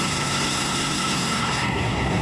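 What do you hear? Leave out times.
Hydraulic handheld core drill running, its core bit cutting into a concrete pipe, over the steady drone of a small engine driving the hydraulic power pack.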